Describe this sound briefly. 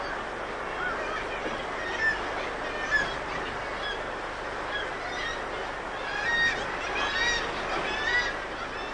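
A seabird colony on a sea cliff, mostly kittiwakes, calling over and over against a steady wash of surf.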